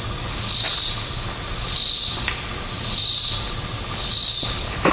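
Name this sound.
insect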